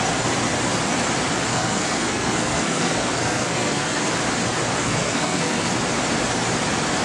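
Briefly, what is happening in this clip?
Steady rushing noise of ventilation and equipment cooling fans, even and unbroken.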